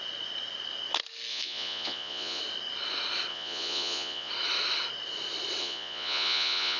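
Air rifle shot about a second in, followed by a second, smaller snap half a second later, over a steady high whine. Then a run of about six short breathy puffs, roughly one every second, that stop abruptly about six and a half seconds in.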